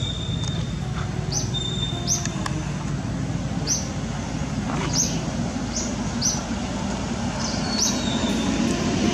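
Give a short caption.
Birds chirping in the background.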